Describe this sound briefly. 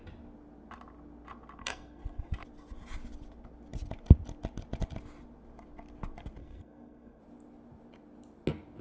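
Irregular sharp clicks and light scrapes.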